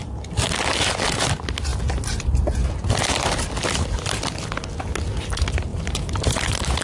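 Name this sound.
dog chewing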